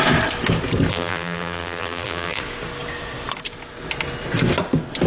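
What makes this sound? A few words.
battery connector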